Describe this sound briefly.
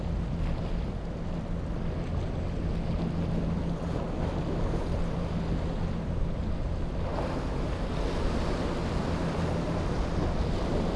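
Choppy surf and boat wakes rushing in an inlet, with wind buffeting the microphone and a steady low drone of outboard engines underneath.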